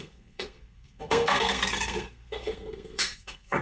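Clear plastic cups and straws handled on a wooden table: light scattered clicks and taps, a louder stretch of noise for about a second in the middle, and two sharp clicks near the end.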